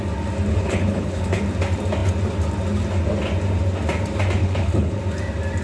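Groundnut oil press machine running with a steady low hum and a few faint clicks while extracting oil.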